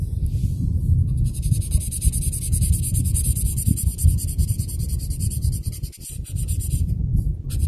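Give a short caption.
Felt-tip marker scribbling back and forth on paper while colouring in, with a low rubbing noise from the hand moving on the page.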